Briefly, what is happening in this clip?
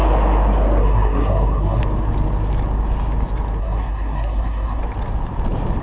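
Wind rumbling on the chest-mounted action camera's microphone as the bicycle rolls along.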